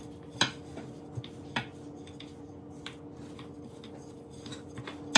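Wooden rolling pin rolling out dough on a wooden worktop: quiet rolling with a few light wooden clicks and knocks, the loudest one near the end, over a faint steady hum.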